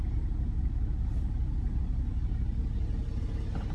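Steady low rumble inside a BMW F15 X5's cabin, typical of the engine idling.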